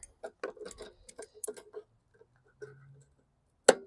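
Light metallic clicks and ticks of hand tools being worked at a lawn mower's handle, a quick run of them in the first two seconds, then one sharp click near the end.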